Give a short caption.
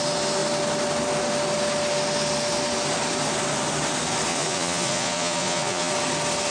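Industrial jar-washing machine (Marba MS 6000) running: a steady rushing of blown air and spray with a constant whine.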